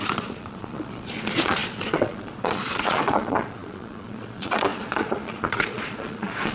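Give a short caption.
Paper instruction booklet being handled and its pages turned, giving irregular crinkles and rustles.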